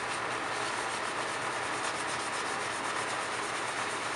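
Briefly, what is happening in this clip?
A sponge working Soft Scrub cleanser over a greasy ceiling fan blade with steady, gentle strokes: a continuous, quiet rubbing and scouring.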